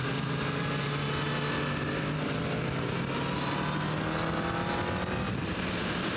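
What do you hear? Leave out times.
Honda CB1000R's inline-four engine running under way at speed, with wind rushing past; its pitch climbs and drops back a few times as the revs change. The stock Euro 4 exhaust gives no burble or pop on overrun.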